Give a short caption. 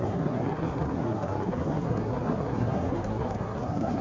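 Steady wind rush on the microphone with the road and engine noise of a moving motorcycle at cruising speed.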